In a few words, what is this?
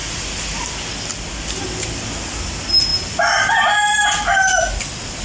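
rooster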